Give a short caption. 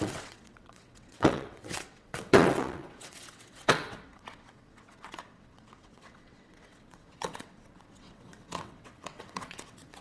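A cardboard shipping box being unpacked by hand: crumpled brown packing paper rustling and crinkling, tape and cardboard tearing, and irregular knocks as the contents are handled.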